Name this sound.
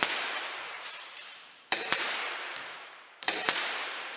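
airsoft pistol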